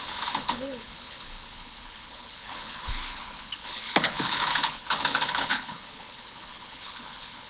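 Top-load washing machine spinning out at the end of its cycle, with an uneven mechanical whir and clatter. A sharp click comes about three and a half seconds in, followed by a louder stretch lasting a couple of seconds.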